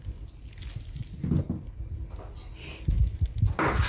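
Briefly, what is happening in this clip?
Kitchen knife slicing cherry tomatoes on a wooden cutting board: irregular taps of the blade cutting through onto the board.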